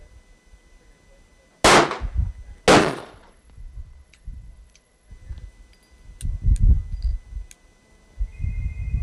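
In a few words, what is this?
revolver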